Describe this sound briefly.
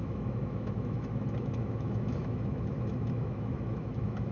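Semi-truck's diesel engine running steadily with road noise, heard from inside the cab.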